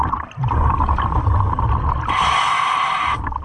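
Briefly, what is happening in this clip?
Diver breathing through a scuba regulator underwater.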